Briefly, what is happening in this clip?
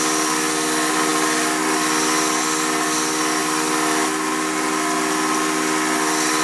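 Belt grinder running steadily, its motor giving a constant hum with several fixed tones.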